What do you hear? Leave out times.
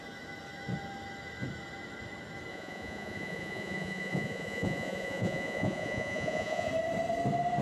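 London Overground Class 378 electric train pulling out and gathering speed: the traction motors' whine rises steadily in pitch over a constant high tone, with the clack of wheels over rail joints.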